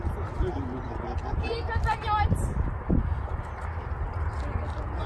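Speech: a raffle number called out ("5-8!") among people talking, over a steady low rumble.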